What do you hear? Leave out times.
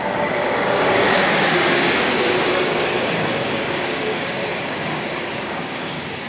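Electric locomotive-hauled passenger train of blue-and-white České dráhy coaches running into a station platform.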